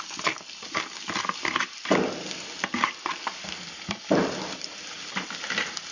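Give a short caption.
Chopped onions sizzling as they fry in hot ghee in a nonstick kadhai. A wooden spatula stirs them.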